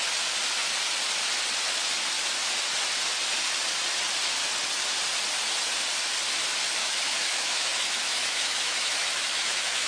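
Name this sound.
stream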